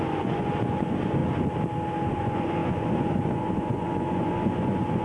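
Motorboat engine running steadily at speed, a held whine over the rush of wind and water.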